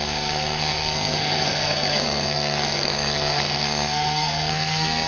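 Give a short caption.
Century Predator Gasser RC helicopter's small two-stroke gasoline engine and rotor running.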